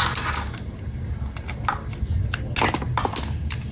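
Scattered light plastic clicks and taps from hands handling a GoPro Hero10 Black action camera and unplugging its USB-C charging cable, about a dozen uneven ticks.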